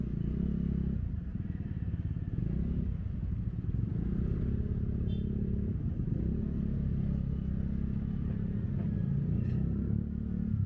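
Street traffic dominated by motorcycle engines running close by, their pitch rising and falling as they rev and pass.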